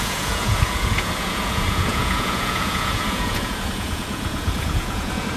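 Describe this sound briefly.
Scattered clicks and knocks of handling.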